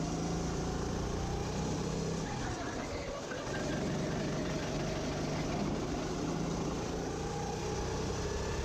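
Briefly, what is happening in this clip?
Sodi RT8 rental kart's four-stroke engine heard from the driver's seat at racing speed, its pitch climbing as it revs out along the straights and dropping each time the driver brakes for a corner, over and over through the lap.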